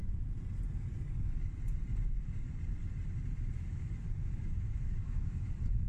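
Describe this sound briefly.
Steady low rumble of a car being driven, heard from inside the cabin: engine and tyre-on-road noise, with a faint steady high whine.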